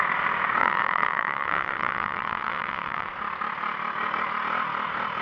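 Small motorcycle engine running while riding, mixed with wind and road noise on the mic, the level easing off slowly.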